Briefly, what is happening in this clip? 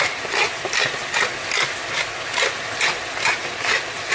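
Pepper mill grinding black pepper.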